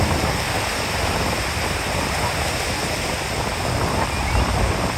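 North Sea surf breaking and washing onto the beach: a steady rushing, with an uneven low rumble of wind buffeting the microphone.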